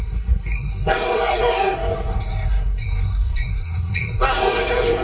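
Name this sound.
train horn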